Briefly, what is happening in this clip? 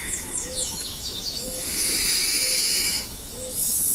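A woman taking three slow, deep conscious breaths.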